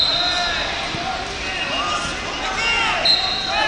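Busy wrestling-hall sound: many short squeaks from wrestlers' shoes on the mats, with shouted voices. A short high whistle blast at the start and another a little after three seconds in, typical of referees' whistles on the mats.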